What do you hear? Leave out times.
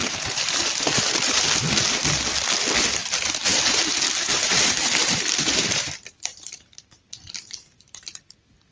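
Clear plastic bag crinkling and rustling as it is handled, in long loud spells with quieter scattered rustles and small clicks between them.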